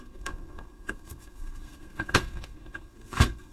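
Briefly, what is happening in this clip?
Light clicks and knocks as the Glamcor Classic Elite lamp's control box and its cover plate are handled and pressed together.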